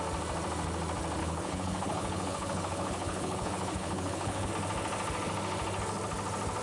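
MAKTANI husk-free rice milling machine running loudly and steadily under load, an engine-driven mill rattling as paddy is milled into white rice.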